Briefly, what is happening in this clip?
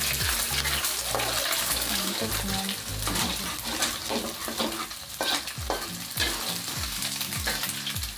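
Eggs sizzling in hot oil in a metal wok as they are scrambled with a metal wok spatula, the spatula scraping and clinking against the pan again and again.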